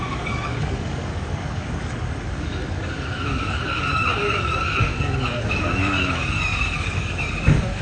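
Large SUVs in a slow motorcade rolling over paving with a low rumble; from about three seconds in a steady squeal rises from the wheels of a vehicle easing to a stop. A single sharp thump comes near the end.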